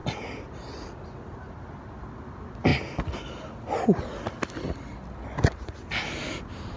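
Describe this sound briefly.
Hard, heavy breathing and forced exhalations from a person straining through the last push-ups of a 50-rep set.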